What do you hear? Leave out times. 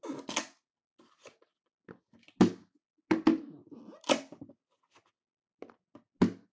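Cardboard trading-card boxes being lifted, shifted and set down on a table: about a dozen separate knocks and thuds spread unevenly through the stretch, with brief sliding and rustling between them.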